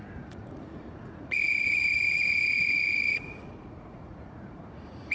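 A dog whistle blown in two long, steady, single-pitched blasts of about two seconds each, the second starting near the end: a recall signal to the dog.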